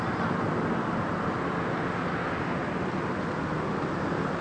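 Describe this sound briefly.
Road traffic.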